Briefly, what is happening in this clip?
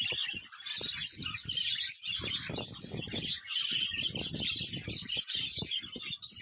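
A flock of budgerigars chattering, a dense, unbroken mix of chirps, warbles and squawks from many birds at once. An intermittent low rumble comes and goes underneath.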